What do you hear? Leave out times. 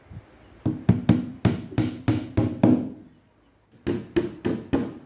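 Claw hammer driving nails into the edge of a plywood cabinet panel.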